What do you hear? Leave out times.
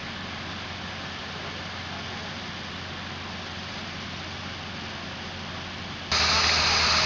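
A steady engine drone under a rushing hiss.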